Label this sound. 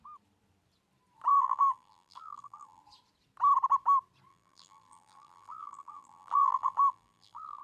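zebra dove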